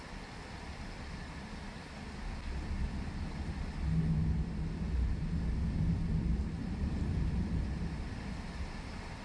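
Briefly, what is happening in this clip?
Steady rain falling.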